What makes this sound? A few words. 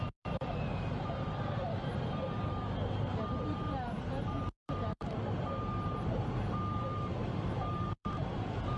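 reversing alarm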